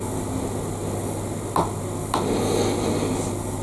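A small switch clicking once as the breadboard computer's power is turned on, then a fainter second click about half a second later, over quiet room tone.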